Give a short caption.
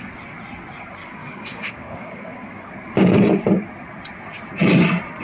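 Polk Audio plastic satellite speaker cabinets being handled and turned over by hand: light clicks and rustling.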